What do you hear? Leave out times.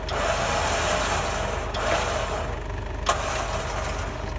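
A vehicle-mounted winch runs steadily, hauling a loaded wood sled up a slope on its cable, over the vehicle's idling engine.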